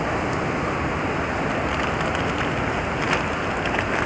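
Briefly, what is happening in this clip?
Steady rushing background noise, with a few faint clicks and crinkles of a plastic zip-lock bag and foil being handled.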